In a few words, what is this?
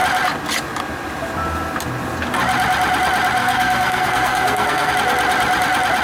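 sewing machine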